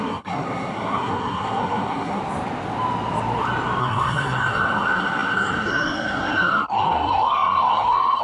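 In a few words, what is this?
siren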